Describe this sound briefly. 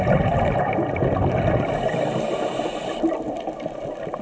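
Underwater bubbling and rushing water noise, loud throughout.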